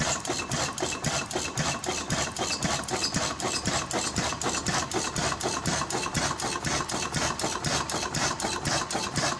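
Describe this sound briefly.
1905 MAN DM10 historic diesel engine running at a steady idle, its valve gear and fuel pump making an even, rapid mechanical clatter.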